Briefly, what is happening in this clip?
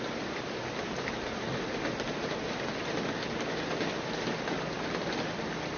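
Heavy rain falling steadily: an even, unbroken hiss of drops on surfaces.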